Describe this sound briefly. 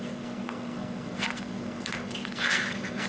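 A paper sticker being peeled from its sticker-book sheet and handled, giving light paper rustling and a scatter of small clicks and crackles, over a faint steady hum.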